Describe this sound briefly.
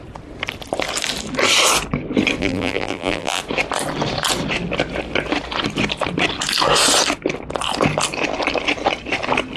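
Close-miked bites into and chewing of a Burger King Quattro Cheese burger with its toasted mozzarella-topped bun: crunchy, crackly bites and wet chewing.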